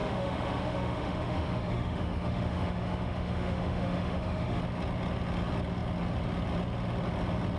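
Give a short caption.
Spitfire's Rolls-Royce Merlin V12 engine running steadily, heard from inside the cockpit as the aircraft descends to land.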